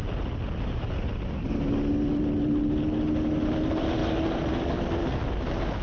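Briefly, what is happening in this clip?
Dirt bike engine running on a ride, its pitch rising and falling again and again as it speeds up and eases off. A steady low wind rumble on the microphone runs underneath.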